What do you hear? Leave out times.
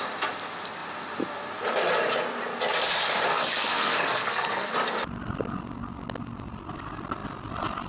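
Kobelco hydraulic excavator demolishing a wood-framed building: timber cracking and breaking, and debris crashing down in repeated bouts over the machine's running engine.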